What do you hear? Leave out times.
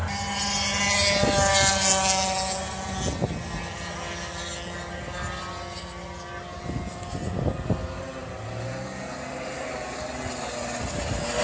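A car engine running on a race circuit.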